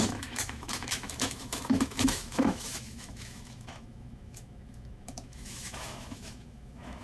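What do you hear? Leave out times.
Typing on a computer keyboard.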